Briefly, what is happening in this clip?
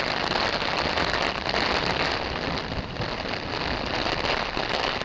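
Heavy thunderstorm downpour as a loud, steady hiss of rain pelting the pavement.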